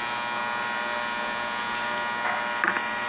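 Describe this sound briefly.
Steady electrical hum with several fixed tones, broken by a few small clicks of plastic as the fuel line's quick-connect fitting and green retainer tab are handled.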